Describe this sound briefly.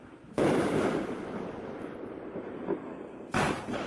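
Topgun 'Big Win' 7-shot fireworks cake firing shells in sequence.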